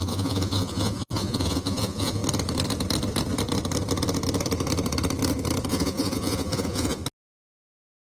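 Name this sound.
car engine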